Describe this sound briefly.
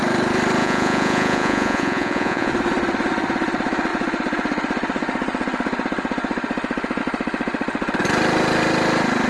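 Phatmoto Rover motorized bicycle's small single-cylinder four-stroke gas engine running under way.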